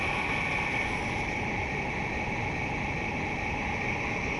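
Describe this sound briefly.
Small electric drive motor and gears of a model truck whining.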